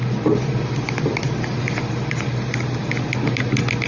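Plastic spoon scraping and tapping against a small plastic cup as a thick neem oil and dish-soap mixture is scraped out into a plastic sprayer tank: a run of light clicks and ticks that come quicker toward the end, over a faint steady hum.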